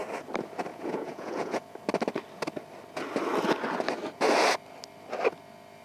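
Handling noise from a handheld camera: rustling and scraping with a few sharp clicks and one short louder rustle just under four and a half seconds in, ending about five and a half seconds in. The motorcycle's engine is not running.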